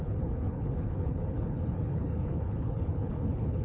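Steady low rumble of a car driving at highway speed, heard from inside the cabin: tyre and engine noise with no distinct events.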